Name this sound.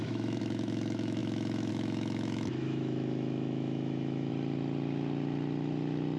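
motorcycle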